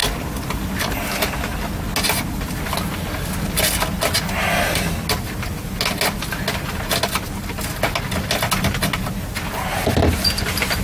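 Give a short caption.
Small metallic clicks and clinks of hand tools working at a nut inside a steel amplifier chassis, over a steady low hum.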